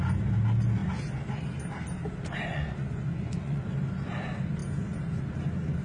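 A dog whimpering a couple of times inside a moving car, over the steady low rumble of the engine and road.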